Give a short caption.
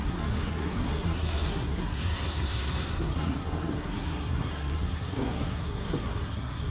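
Passenger train coaches rolling slowly through the station yard, the wheels rumbling and clacking irregularly over the points and rail joints.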